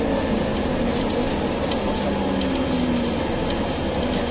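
Interior noise of a Scania OmniLink city bus under way: a steady low engine and road rumble, with a faint humming tone that shifts in pitch.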